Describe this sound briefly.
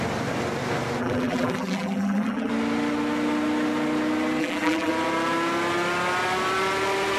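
Diesel airboat engine and propeller running under way.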